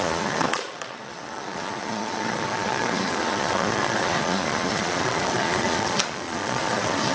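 Winery grape-crush machinery running steadily: the stainless receiving hopper's inclined conveyor, driven by an electric gear motor, with a forklift working alongside, carrying a steady high whine. The level dips briefly about half a second in and again near the end.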